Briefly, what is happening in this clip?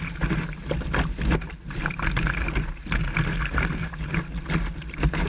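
Loud, steady rush of wind buffeting a close-up action-camera microphone, with water spray and splashes hitting it as a kiteboard rides through the waves. Frequent short splashes run through the rush.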